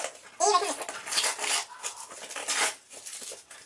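Cardboard shipping box being pried open by hand, with tape and cardboard flaps scraping and tearing in several rough bursts. A short vocal sound comes in under a second in.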